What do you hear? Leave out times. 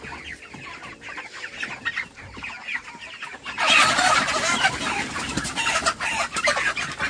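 White broiler chickens squawking and clucking as they are grabbed and handled in the coop, in several loud outbursts.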